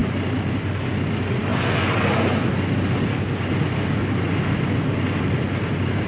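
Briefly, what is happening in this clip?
A boat under way: its engine running with a steady low hum, mixed with the rush of water and wind noise on the microphone.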